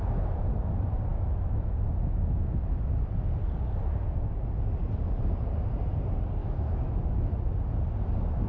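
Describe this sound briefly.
Car driving along a city street: a steady, low rumble of engine and tyre noise with surrounding traffic.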